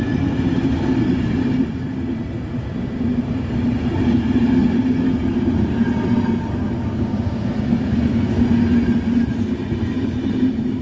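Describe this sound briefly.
Hungarian MÁV-START passenger coaches rolling past along the track, their wheels running on the rails with a steady rumble.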